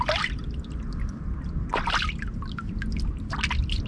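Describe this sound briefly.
Water splashing and trickling in several short bursts as hands rinse and clean a small fish in shallow stream water.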